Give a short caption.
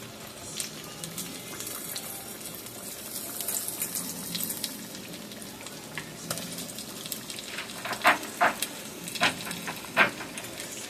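Catfish frying in a pot of oil: a faint, steady sizzle.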